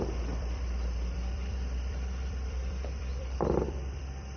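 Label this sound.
gunfire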